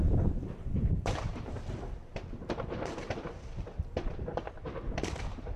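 Fireworks and firecrackers going off around the neighbourhood: a string of sharp bangs and cracks at irregular intervals, some close together, over a continuous rumble.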